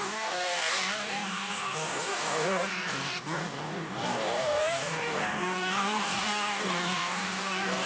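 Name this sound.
motorcycle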